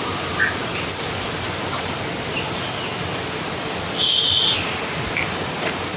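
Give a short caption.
Insects buzzing steadily in a high, even drone.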